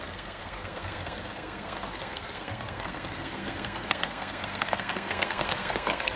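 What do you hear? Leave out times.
HO scale model train running on the track.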